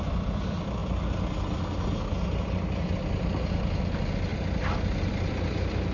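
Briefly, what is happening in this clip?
Scania R 500 tractor unit's 13-litre six-cylinder diesel engine idling steadily.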